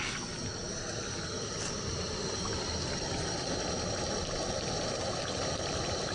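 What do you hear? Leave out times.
Plantain fish pies deep-frying in hot oil in an aluminium pan, the oil bubbling and sizzling steadily.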